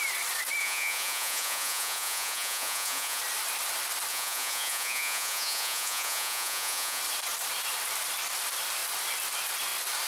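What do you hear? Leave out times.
Steady rain falling, a dense even hiss.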